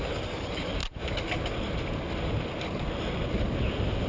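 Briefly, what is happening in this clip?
Mountain bike rolling fast over a dirt forest trail: a steady low rumble of tyres and rushing air on the microphone.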